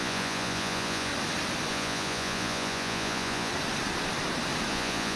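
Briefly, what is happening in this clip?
Steady, even rush of water pouring over Brooks Falls, a wide, low waterfall on the Brooks River.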